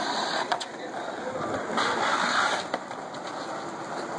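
Skateboard wheels rolling over concrete, a steady rolling noise with a couple of sharp clacks from the board.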